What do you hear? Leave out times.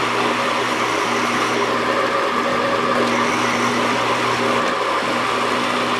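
Milling machine running with a boring head cutting the starter bore in an aluminium adapter plate: a steady motor hum under the hiss of the cut.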